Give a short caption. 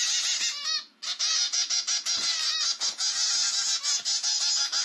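A brood of young Java sparrows making rapid, continuous high-pitched begging chirps while being hand-fed: hungry fledglings calling for food.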